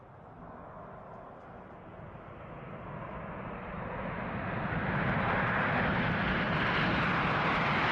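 Jet engines of a Boeing 747-8 freighter (four GE GEnx turbofans) on the runway, growing steadily louder as the jumbo jet rolls closer, then a loud steady jet noise from about five seconds in.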